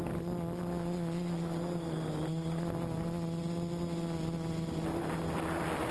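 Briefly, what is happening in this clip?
Quadcopter's electric motors and propellers whining steadily, heard from the craft's own onboard camera, the pitch wavering a little as the throttle changes.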